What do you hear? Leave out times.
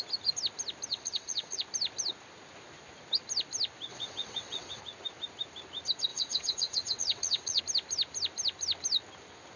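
White-headed munia (emprit kaji) singing.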